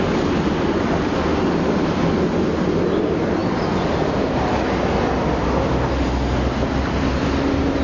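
Siemens ER20 diesel-electric locomotive running as it pulls away past the microphone, a steady, loud engine drone with a low hum underneath, easing off a little near the end.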